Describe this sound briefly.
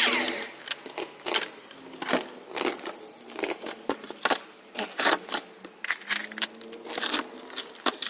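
Power drill running into pine 1x4 boards.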